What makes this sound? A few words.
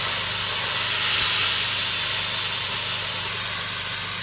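plasma cutter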